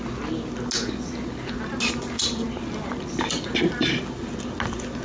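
Wooden chopsticks clicking and scraping in a plastic container of pho noodle soup, with a few wet squishes of noodles and broth. The sharp clicks are scattered irregularly, about six in all.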